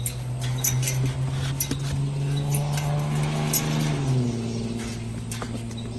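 A steady low motor hum that drops slightly in pitch about four seconds in, with scattered clicks and light rattles from puppies pawing and mouthing a wire-mesh fence.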